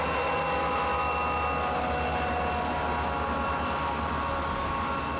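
CSX freight train led by EMD GP40-3 and GP40-2 diesel locomotives, running close by: a deep, pulsing engine rumble under a steady whine.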